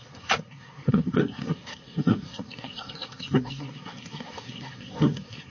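Chickens clucking: short separate calls about every second, over a faint low steady hum.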